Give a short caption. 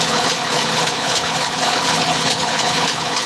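Colchester lathe running under power, its spindle turning a brass workpiece while a clamp-type knurling tool rolls a knurl onto it: a steady machine sound with several even tones and faint ticking.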